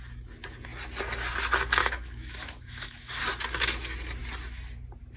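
Paper pages of a handmade junk journal being turned and handled: several soft rustles and flicks of paper, over a faint low steady hum.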